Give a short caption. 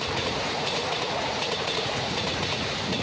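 Indian Railways express passenger trains running past close by at speed, with the steady rumble and clatter of coaches over the rails.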